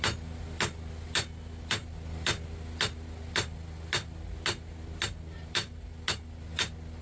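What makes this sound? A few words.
hammer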